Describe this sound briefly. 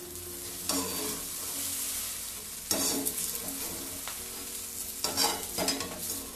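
Sabudana khichdi being stirred with a metal spatula in a metal kadai over a gas flame, roasting with a steady light sizzle. Several irregular louder scrapes of the spatula against the pan stand out.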